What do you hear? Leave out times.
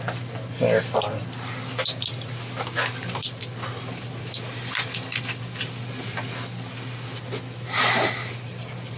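Handcuffs being handled at a man's wrists: a run of sharp metallic clicks and clinks.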